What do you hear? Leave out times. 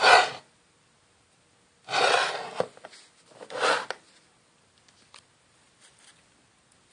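Hands handling a roller-skate wheel ringed with disc magnets on a board.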